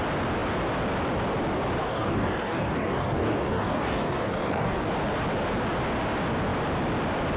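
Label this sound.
wind noise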